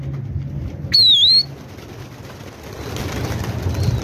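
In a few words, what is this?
pigeon flock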